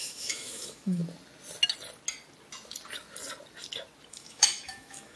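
Metal spoon and fork clinking lightly against ceramic bowls and plates while eating: a few scattered short clicks, the sharpest about four and a half seconds in.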